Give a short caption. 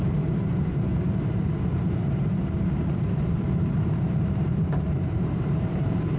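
Boeing 777-200ER cabin noise during takeoff and climb-out: the twin jet engines make a loud, steady roar through the fuselage.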